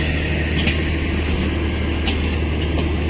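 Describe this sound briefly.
Pakistan Railways passenger coaches rolling past, their wheels clicking and knocking irregularly over the rail joints.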